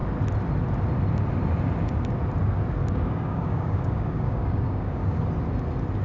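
Steady low outdoor rumble, with scattered faint clicks over it.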